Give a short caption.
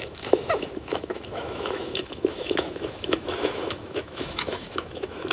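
A person chewing a mouthful of breakfast food close to the microphone, quietly, with many small mouth clicks.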